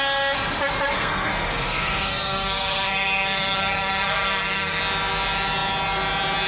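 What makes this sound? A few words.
air horn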